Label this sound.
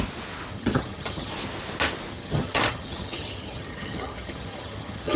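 room sounds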